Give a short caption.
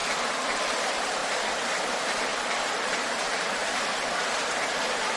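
A large congregation praying aloud all at once, many voices blending into a steady, even wash of sound with no single voice standing out.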